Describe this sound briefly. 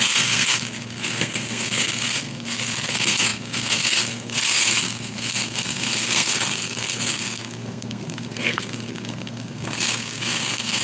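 Thin plastic shopping bag crinkling and rustling in irregular bursts as a cat paws at it, bites it and pushes its head inside.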